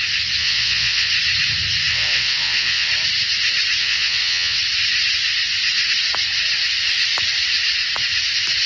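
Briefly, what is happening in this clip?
Steady high-pitched chorus of night insects.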